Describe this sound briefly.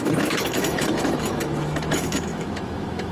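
Car keys jangling.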